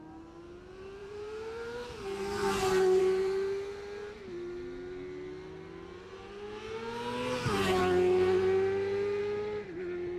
Jacksons Ln, Scarborough, UK - Gold Cup 2020 ...
Gold Cup 2020 ... sidecars practice ... Memorial Out ... dpa 4060s to Zoom H5 clipped to bag ...
11 September 2020, 10:50